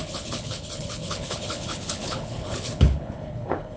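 A plastic shaker of garlic salt shaken rapidly and evenly, the granules rattling faintly as they are sprinkled onto a pork roast. The shaking stops about three seconds in, followed by a soft thump and a light knock.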